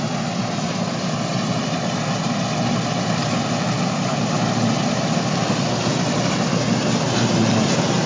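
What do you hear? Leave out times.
New Holland TC57 combine harvester running while it cuts soybeans, growing steadily louder and brighter as it comes right up close, with the steady clatter of its header.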